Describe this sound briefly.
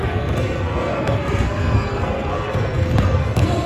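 Overlapping voices echo in a gymnasium as coaches and players talk in huddles, with a basketball thudding now and then on the hardwood floor. Two short, high whistle blasts sound.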